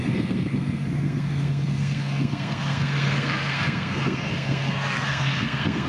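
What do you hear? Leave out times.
2017 Pilatus PC-12's single Pratt & Whitney Canada PT6A turboprop engine and propeller at takeoff power as the aircraft begins its takeoff roll. A steady low propeller hum sits under a turbine hiss.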